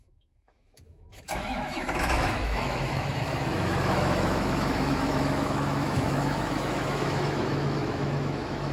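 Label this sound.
tractor engine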